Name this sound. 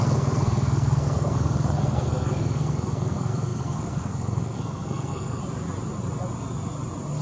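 motor vehicle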